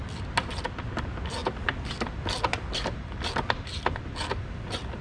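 Hand ratchet wrench clicking in short runs, about one run each second, as it is swung back and forth to tighten the newly fitted coolant temperature sensor.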